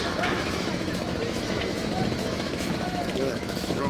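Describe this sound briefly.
A large stationary engine with a heavy flywheel running steadily, driving a belt-and-pulley winch.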